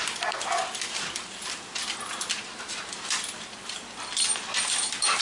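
Dogs moving about on a tiled floor: scattered clicks and scuffles of claws and paws.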